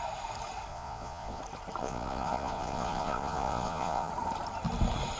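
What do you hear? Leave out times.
Underwater ambience picked up through an action camera's waterproof housing: a continuous crackling, gurgling hiss of water and bubbles that swells and fades.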